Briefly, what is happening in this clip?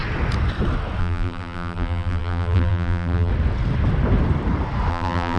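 Wind rumbling on the microphone of a camera riding along on a bicycle in city traffic, with the steady noise of passing road vehicles.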